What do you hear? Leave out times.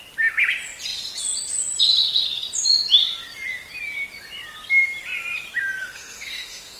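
Wild songbirds singing and chirping, in quick high-pitched warbling phrases that come in bouts with short lulls between them.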